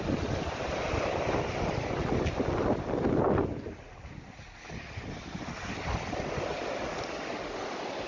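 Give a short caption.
Wind buffeting the microphone over the wash of surf on a shingle beach.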